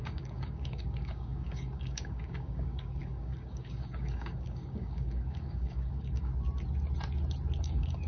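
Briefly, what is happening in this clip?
A feral tabby cat chewing wet food from a plate close by: a steady run of small wet clicks and smacks.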